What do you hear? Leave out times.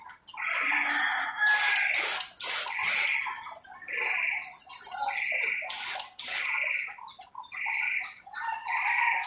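Airbrush spraying acrylic paint in short hissing bursts, several times.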